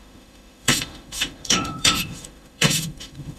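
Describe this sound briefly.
Metal spoon clinking and scraping against a stainless steel plate while scooping up the last of the food: a dozen or so sharp, irregular clinks, some ringing briefly.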